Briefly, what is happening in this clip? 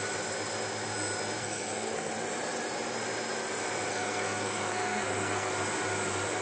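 Shark NV801UK upright vacuum cleaner running on carpet: a steady motor hum and high whine that rise briefly in pitch a few times as the floor head is worked back and forth.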